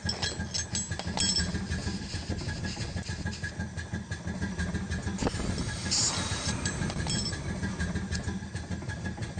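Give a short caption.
Emulated steam boat engine sound: fast, uneven chugging with rattles and a thin steady whine, meant to sound like a machine falling apart.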